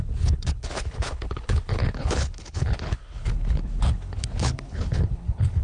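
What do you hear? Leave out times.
Camera handling noise while the camera is repositioned: irregular scraping, rubbing and knocks directly on the microphone.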